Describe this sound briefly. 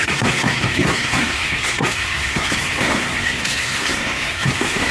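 Dry breadcrumbs rustling and crunching as raw chicken drumsticks are pressed and rolled in them by hand in stainless-steel trays. A few sharper clicks and knocks stand out.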